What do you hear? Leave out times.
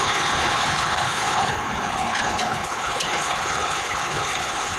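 Train cab noise at line speed: a steady rushing roar of wheels on rail and wind.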